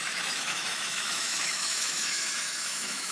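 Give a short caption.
Battery-powered toy trains running on plastic track: a steady motor whir with rattling wheels and cars, swelling louder as a train passes close.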